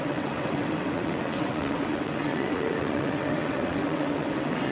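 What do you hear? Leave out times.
Steady loud rushing noise of a glassblowing hot shop: gas-fired glory holes and furnace burners running with their blowers and exhaust fans, with a faint hum of a few steady tones over it.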